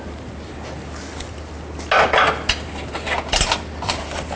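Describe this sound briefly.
Hand ratchet clicking in quick, even runs while backing out bolts.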